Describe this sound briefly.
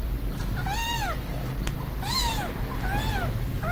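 Kittens mewing as the litter crowds against the mother cats to nurse.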